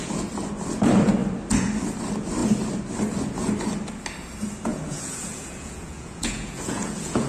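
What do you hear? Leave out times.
Rolling pin rolling out dough on a stainless-steel table: a steady rubbing, with a few sharp knocks.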